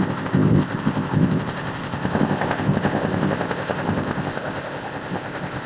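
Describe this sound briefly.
AutoGyro Calidus gyroplane landing and rolling out on grass, its pusher engine running at idle while the rotor keeps turning, making a steady engine sound with a fast even pulse.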